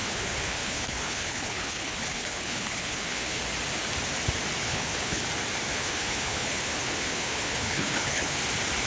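Heavy rain falling steadily, an even hiss with a couple of faint knocks.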